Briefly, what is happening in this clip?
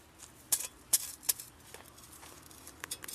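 Small hand shovel digging at gravelly dirt: irregular sharp clinks and scrapes as the blade strikes pebbles.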